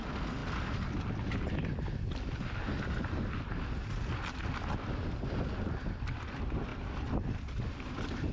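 Wind buffeting the microphone of a mountain bike's camera and the tyres rolling over a dirt trail during a fast descent, with a few sharp knocks and rattles from the bike over bumps.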